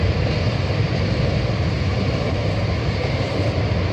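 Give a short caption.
Electric commuter train running past on the track, a rumble of wheels and running gear that builds as it approaches.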